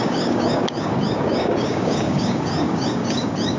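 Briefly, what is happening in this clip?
Harbour water lapping against a stone sea wall, with wind on the microphone, as a steady rushing wash.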